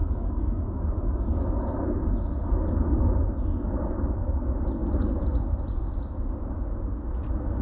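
A small songbird sings high, quick chirping phrases, several runs of short downward-sweeping notes, over a steady low rumble. Close by, dry dead leaves and bracken rustle as they are crumbled by hand into a small metal stove.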